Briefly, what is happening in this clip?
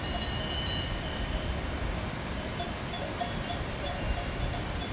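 Cowbells on grazing cows clanking and ringing irregularly, over a steady low rumble.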